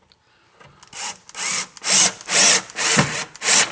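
Bosch cordless drill/driver driving a screw through the plywood cabinet side into a wall stud, in about six short bursts roughly half a second apart that begin about a second in.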